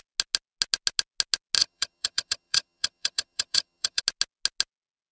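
Kodi's interface navigation sound: a quick, slightly uneven run of short, sharp clicks, about four or five a second, one for each step of the cursor down a list. They stop about four and a half seconds in.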